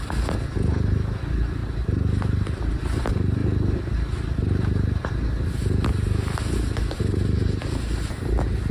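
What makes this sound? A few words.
cat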